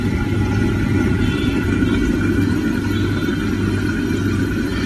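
Rice and water boiling in a covered pot on a gas stove, a steady low bubbling under the glass lid, with a steady low hum beneath. The pot has just come to the boil, lid on, with the flame turned right down.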